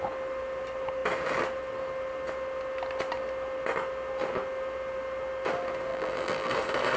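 Stick-welding arc striking and crackling in several short spurts, the longest near the end, over a steady electrical hum.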